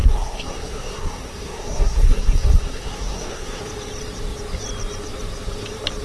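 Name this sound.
insects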